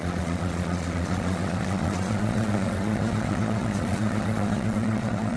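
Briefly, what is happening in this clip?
Mini rice thresher running steadily, its motor humming at a constant pitch while bundles of rice stalks are fed against the spinning spiked drum.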